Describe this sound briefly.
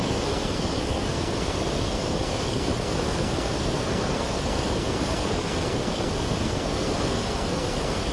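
Steady wind noise buffeting the microphone of an airborne camera: an unbroken, loud rush with most of its weight low down and no engine tone or other events in it.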